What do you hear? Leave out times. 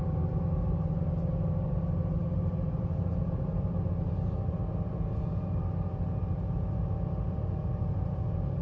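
Cabin sound of a 2010 New Flyer DE40LFA diesel-electric hybrid bus (Cummins ISL engine, Allison EP40 hybrid drive) moving at speed.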